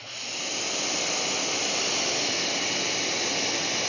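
Pressure washer spraying a 40-degree fan of water through a nozzle-guard tip: a steady, loud hissing rush that builds up over about the first second and then holds level.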